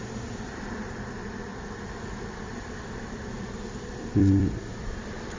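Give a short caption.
Steady buzzing of a honey bee colony around an open hive box, an even hum.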